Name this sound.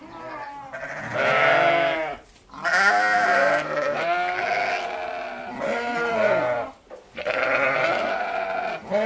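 sheep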